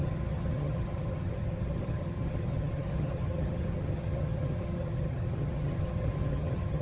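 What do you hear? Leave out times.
Cabin noise inside an Embraer E190 taxiing: the steady drone of its GE CF34 turbofan engines at low taxi power, with a steady high hum over it and no rise in level.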